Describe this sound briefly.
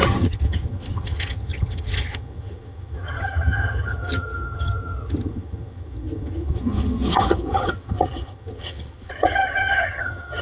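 Cleaver chopping an onion on a wooden board.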